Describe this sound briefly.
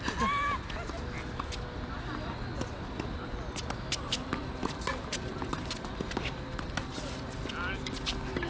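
Tennis balls bouncing on an outdoor hard court and being struck with rackets, heard as a scattering of sharp knocks and pops, with sneaker footsteps.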